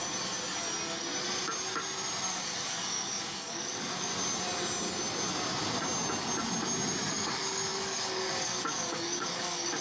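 Angle grinder running steadily with a high, slightly wavering whine, with a few light knocks.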